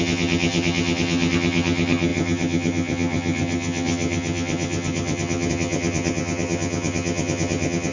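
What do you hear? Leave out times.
A small engine running steadily with a fast, even beat that does not change.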